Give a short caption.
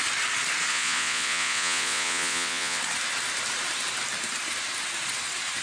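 Märklin model trains running on metal track.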